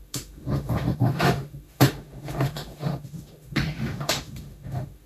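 Plastic K'Nex rods and connectors clicking and rattling as a built model is handled and reshaped by hand, in a string of sharp clicks.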